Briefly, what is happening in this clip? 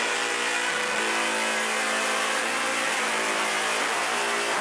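A live band's held, distorted drone with many stacked pitches, its upper range slowly brightening as it builds.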